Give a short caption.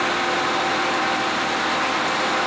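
Forage harvester chopping standing maize, its cutterhead and crop blower running with a steady, loud mechanical whine made of several held tones.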